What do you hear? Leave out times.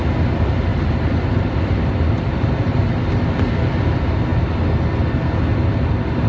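Airbus A320 jet engines at takeoff power, heard from the cabin over the wing: a loud, steady engine noise with a deep rumble as the airliner leaves the runway and climbs.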